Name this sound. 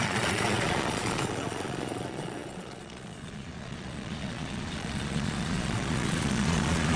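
miniature train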